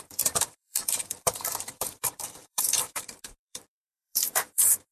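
Nylon zip tie being worked and pulled tight around a cable, irregular small clicks of its ratchet and of handling, with a louder cluster of clicks near the end.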